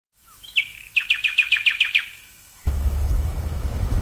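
A bird calling: one note, then a quick run of about ten short chirps, each falling in pitch, lasting about a second.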